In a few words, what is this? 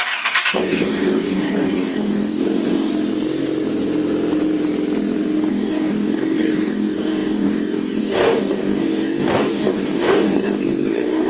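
motorcycle exhaust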